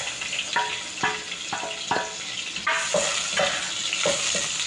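Chopped onion, garlic and red bell pepper frying in hot oil in a pot, stirred with a wooden spoon: a steady sizzle, heavier about halfway through, with short scrapes of the spoon against the pot roughly every half second.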